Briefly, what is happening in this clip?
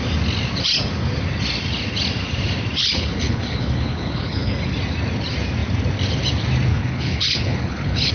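Birds chirping.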